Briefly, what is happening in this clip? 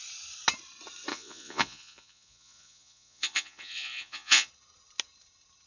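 Meat sizzling on a thick Kyutetsu iron griddle under its iron lid.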